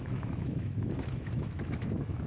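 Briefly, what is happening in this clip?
Wind buffeting the microphone of a helmet-mounted camera on a fast mountain-bike descent of a rocky trail, under a steady low rumble with frequent clicks and rattles from the bike over loose stones.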